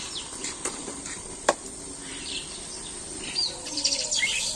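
Birds chirping and calling outdoors, with short chirps gathering in the second half. A couple of sharp clicks sound in the first two seconds.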